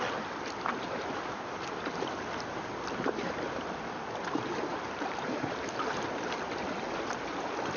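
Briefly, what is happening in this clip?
Fast river water rushing and splashing close around a kayak as it runs a small dam waterfall and the rapids below it, with frequent short splashes and knocks against the hull.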